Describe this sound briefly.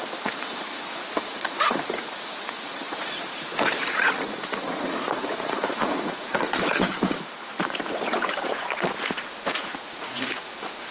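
An inflatable pontoon boat and gear being handled at the water's edge.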